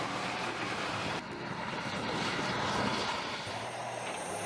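Main battle tank driving cross-country: a steady engine drone with track and ground noise, and a thin high whine rising near the end.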